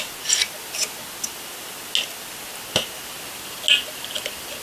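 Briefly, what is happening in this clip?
Small metal parts of an all-metal radial engine model kit clicking and clinking as they are handled and fitted together, with metal tweezers tapping the parts. Scattered sharp clicks.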